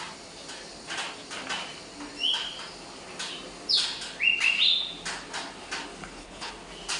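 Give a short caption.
Pages of a glossy booklet being turned and handled, a string of short papery rustles.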